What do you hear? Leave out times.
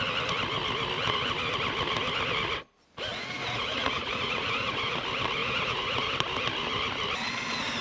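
Genesis cordless drill boring a 1-inch spade bit into a wooden beam, running steadily under load with its pitch wavering as the bit cuts.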